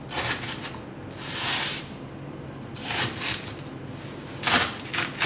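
Chef's knife slicing lengthwise through peeled rhubarb stalks onto a cutting board: about six irregular scraping cuts, the second one longer and drawn out, and three quick ones close together near the end.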